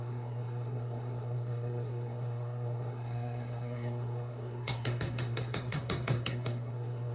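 A steady low hum, with a brief high hiss about three seconds in. About four and a half seconds in comes a quick run of about a dozen sharp taps, some six a second, lasting two seconds.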